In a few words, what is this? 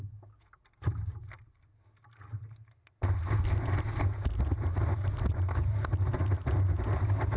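water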